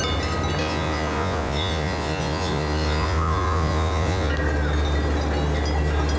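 Distant cowbells clanking and ringing irregularly, faint, over a steady low hum.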